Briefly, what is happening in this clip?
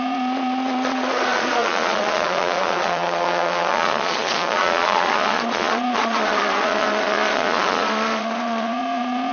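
Ford Fiesta 1.4 Zetec race car's four-cylinder engine running hard at high revs, heard from inside the cockpit.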